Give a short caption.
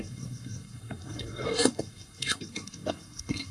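Close-up eating sounds: a metal spoon clinking and scraping in a ceramic soup bowl, and soft chewing.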